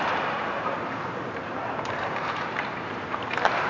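Ice hockey practice ambience in an arena: a steady wash of skates on ice and background voices, broken by a few sharp clacks.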